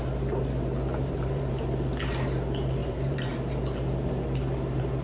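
Close-miked chewing of a mouthful of red quinoa with vegetables: soft, wet mouth sounds with faint smacks about once a second, over a steady low hum.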